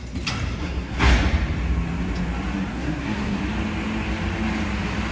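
A team of draft horses hauling a dynamometer pulling truck through dirt, with the truck running steadily under load. A sudden loud surge comes about a second in, as the pull gets going.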